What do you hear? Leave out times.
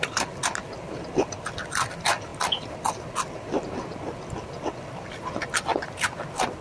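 A crisp round cracker being bitten and chewed close to the microphone: quiet clusters of small crunches come in groups, with short pauses between them.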